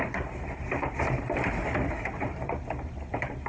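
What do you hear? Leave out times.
Plastic food packaging being handled.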